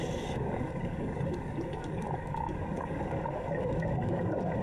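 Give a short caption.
Underwater sound heard through a camera housing: a steady muffled rumble.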